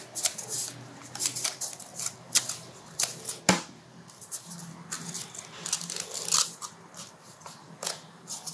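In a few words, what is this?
paper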